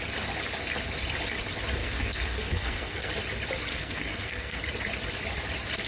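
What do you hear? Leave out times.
Steady trickle of running water in a koi pond.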